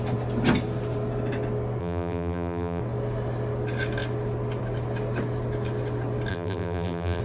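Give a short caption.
Scattered small metallic clicks and taps as water supply line nuts are threaded and hand-tightened onto the chrome shutoff valves under a wall-hung sink, over a steady low hum.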